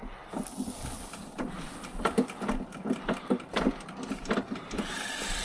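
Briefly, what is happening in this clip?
Billy Goat KV601SP walk-behind leaf vacuum being pushed with its engine off, its wheels and frame rattling and knocking irregularly as it rolls down a metal mesh trailer ramp and over concrete and grass.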